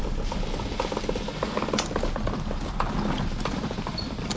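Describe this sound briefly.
Bicycle riding along a beach boardwalk.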